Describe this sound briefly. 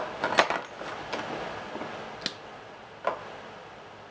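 Spice jars being handled and set down on a kitchen countertop.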